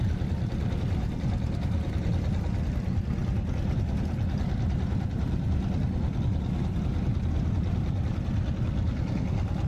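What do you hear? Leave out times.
Motorboat engine running steadily and loudly, at an unchanging speed.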